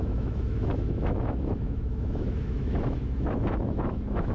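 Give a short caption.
Wind gusting against the microphone over the low, steady rumble of a ferry under way across open water.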